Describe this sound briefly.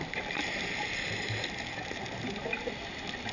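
Scuba diver breathing underwater through a regulator.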